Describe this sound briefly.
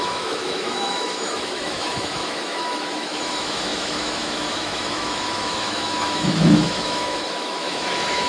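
Cordless stick vacuum cleaner running, a steady motor whine over the hiss of suction.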